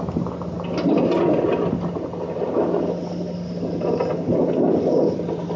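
Engines running steadily while a stuck box truck is towed free, with a constant low hum and low rumbling surges every couple of seconds.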